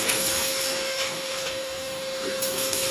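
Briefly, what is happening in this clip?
Canister vacuum cleaner running with a steady whine over a rushing hiss, its nozzle working a hard floor and picking up small bits of debris that click now and then as they are sucked up the wand.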